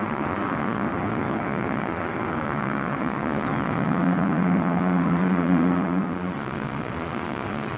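Distant light-aircraft piston engines running on the ground over a steady hiss; the engine hum swells louder for about two seconds near the middle, then drops back.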